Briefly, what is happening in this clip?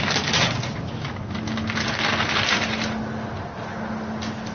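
Wooden tongs clicking and scraping on a charcoal kettle grill's grate as chicken pieces are set down and moved.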